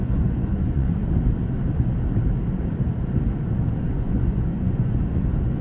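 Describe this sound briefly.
Steady low rumble of a car heard from inside its cabin, moving slowly on a rain-soaked freeway.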